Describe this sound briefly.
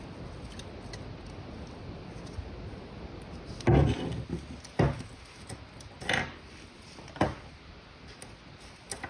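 Irregular knocks and clicks as the pieces of an old drawknife are handled on a wooden tabletop: the rusty iron blade and tang, wooden handle sleeves, and small metal ferrules and rings tapping together and being set down.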